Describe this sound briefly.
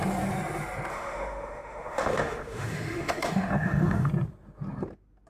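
Plastic toy car-carrier truck being turned and slid across a tabletop.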